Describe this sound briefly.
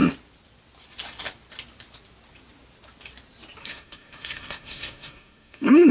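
A man chewing a mouthful of marshmallow and caramel candy bar.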